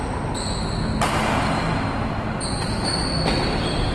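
Badminton rackets striking the shuttlecock in a rally, three sharp hits about a second apart, each echoing briefly in the hall.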